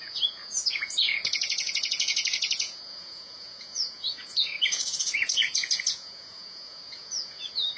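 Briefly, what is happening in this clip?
Common nightingale singing.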